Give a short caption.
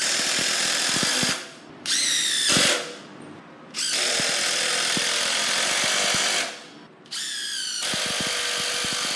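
DeWalt DCF809 brushless impact driver driving screws into a thick wooden post. A few short trigger pulses come first.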